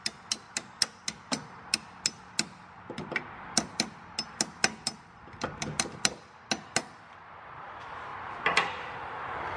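Hammer striking a steel drift to tap a spacer sleeve down into a Honda Civic's front strut fork: a rapid series of sharp metal taps, about three a second, that stops about six and a half seconds in. Handling noise and a single thump follow near the end.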